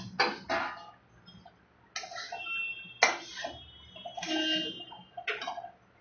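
A steel spoon scraping and knocking against a kadhai as it stirs and scoops crumbly roasted besan, and a steel plate clinking as it is set down beside the pan. It comes as a string of separate scrapes and taps, a few with a short metallic ring.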